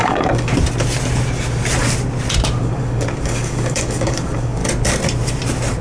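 A short laugh, then scattered light knocks, taps and rustles as a cardboard case of card boxes is picked up and handled, over a low steady hum.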